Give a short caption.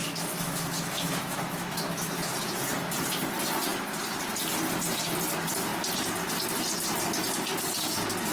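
Kitchen tap running into a stainless steel sink as a sea snake is rinsed by hand under the stream.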